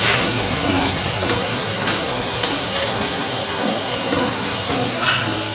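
Treadmill running under a walker: a steady motor hum and whine with the regular soft thud of footsteps on the belt.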